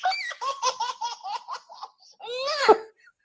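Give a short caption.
Laughter, starting very high-pitched.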